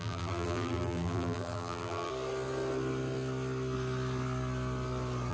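Motorcycle engine held at high, steady revs while the bike sits stuck in a stream crossing with water over its silencer. The throttle is open but the bike is not pulling forward, because its tyre is not turning in the water.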